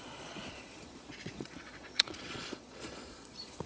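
Footsteps crunching through snow, with a single sharp click about two seconds in.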